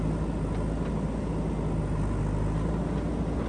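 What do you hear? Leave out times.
JCB 3DX backhoe loader's diesel engine running steadily while the backhoe arm digs into the hillside soil.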